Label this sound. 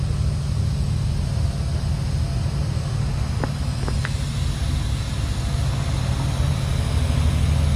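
tyre leak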